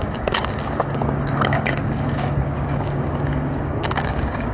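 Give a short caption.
Small shaggy dog eating from a plastic bowl: irregular crunches and sharp clicks of chewing and of its muzzle against the bowl.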